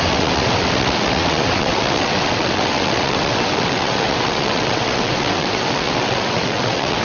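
Water pouring over a river weir, a steady, even rush with no change throughout.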